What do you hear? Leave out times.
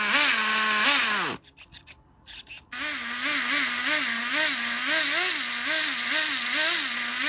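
Small two-stroke nitro glow engine of an Acme Conda RC car running on the bench, revved in quick throttle blips that rise and fall over and over, settling briefly to idle between them.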